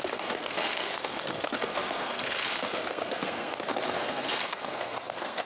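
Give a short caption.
New Year's fireworks and firecrackers going off all around in a dense, unbroken crackle of bangs.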